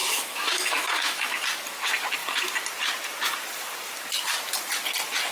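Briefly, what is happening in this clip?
Close-up eating sounds: a man chewing mouthfuls of dumpling hot pot and fresh cabbage geotjeori, with a wooden spoon and chopsticks clicking against the bowls in irregular short clicks.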